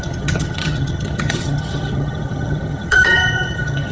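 Computer keyboard typing, light key clicks. About three seconds in, a short bright chime of several ringing tones that fades quickly: the Duolingo app's correct-answer sound.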